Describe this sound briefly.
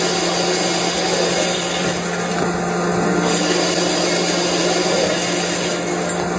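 Mazak Integrex multitasking turning center boring out the bore of a spinning metal workpiece: a steady, even cutting hiss over a constant low hum.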